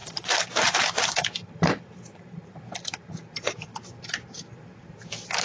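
Hands smoothing and pressing a crinkled paper notebook page, a quick run of rustles and scrapes in the first two seconds, then a few faint clicks and taps as an ink pad's case is handled.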